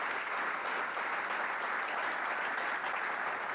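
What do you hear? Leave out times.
Audience applauding.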